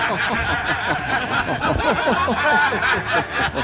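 Several men laughing together, a continuous run of short, falling, overlapping laughs.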